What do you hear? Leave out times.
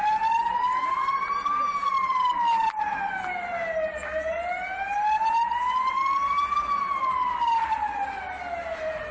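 Emergency vehicle siren in a slow wail, loud.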